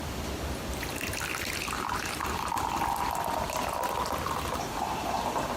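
Hot chaga tea poured from a green enamel kettle into a ceramic mug. It is a faint trickling stream that starts about a second in and tapers off near the end.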